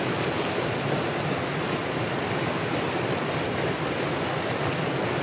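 Stream rushing over rocks: a steady, even hiss of flowing water.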